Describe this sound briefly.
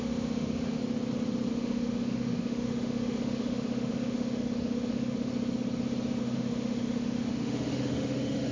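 Boat engine running steadily.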